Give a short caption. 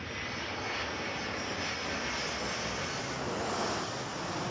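Boeing 737 jet airliner on final approach passing low overhead.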